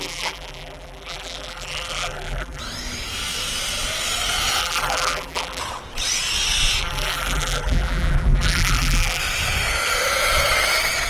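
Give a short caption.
WLToys A979 RC truck's brushed electric motor whining, rising and falling in pitch as the throttle is worked.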